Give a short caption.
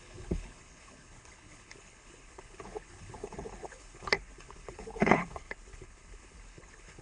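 Scuba breathing heard underwater through a regulator: three long rumbling bursts of exhaled bubbles, with a brief high hiss of an inhale between them, and scattered sharp clicks.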